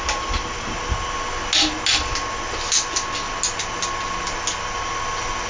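Steady workshop hum with a constant high tone, broken by a few sharp clicks from a click-type torque wrench being handled, the loudest about two seconds in and several more close together a little past the middle.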